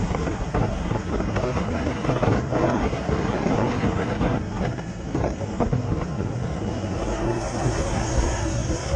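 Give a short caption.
Racing kart engine heard from onboard at full race pace, its revs climbing on the straights and dropping into the corners several times over.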